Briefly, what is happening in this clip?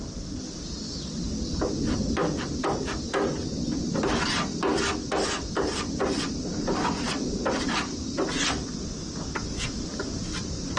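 Body-filler spreader scraping putty off a mixing board and across a car body panel to lay on a thin skim coat.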